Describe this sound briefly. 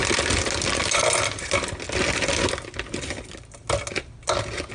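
Plastic bags rustling and crinkling as garlic cloves and chopped onion are taken out of them, with small clinks and knocks of the pieces landing on a plastic cutting board.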